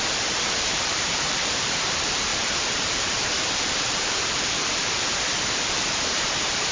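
Loud, steady static hiss like white noise, perfectly even in level, typical of a digital recording glitch rather than any sound in the scene.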